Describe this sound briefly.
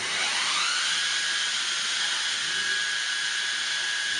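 1995 Busellato Supereasy CNC router running with its axes moving: a steady rushing machine noise with a whine.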